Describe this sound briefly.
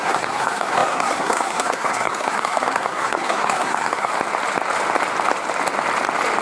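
Audience applauding steadily: dense, even clapping that holds without letting up, in ovation for a concerto soloist's bow.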